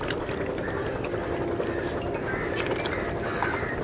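A motor runs with a steady low rumble, with a few faint wet clicks from hands working in soft mud.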